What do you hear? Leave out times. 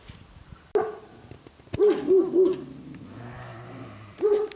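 Large shepherd dogs barking in short bouts of two or three barks.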